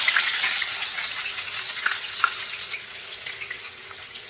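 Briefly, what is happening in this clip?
Chopped onion tipped into hot oil in an aluminium kadhai.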